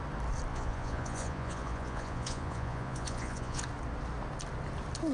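Children eating otak-otak: biting and chewing, with small clicks and rustles as the banana-leaf wrappers are handled in a metal bowl, over a steady low hum. A brief falling vocal sound near the end.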